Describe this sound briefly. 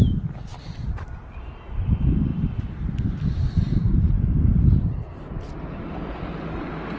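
Wind buffeting the microphone in gusts, with a few short falling bird calls.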